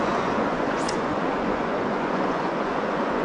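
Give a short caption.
Steady rushing of a mountain brook's flowing water, even throughout.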